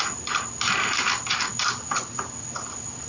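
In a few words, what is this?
hand tools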